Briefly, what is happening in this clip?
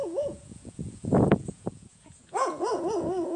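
A dog whining.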